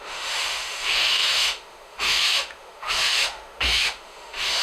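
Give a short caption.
Hands sweeping and rubbing across a leather hide.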